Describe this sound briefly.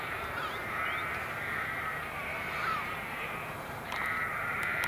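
A flock of sheep bleating continuously, many overlapping calls, over a steady low hum of farm vehicle engines.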